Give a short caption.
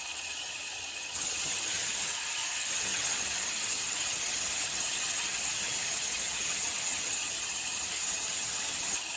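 Large sawmill band saw ripping a timber plank lengthwise: a steady, loud hissing rasp of the blade running through the wood.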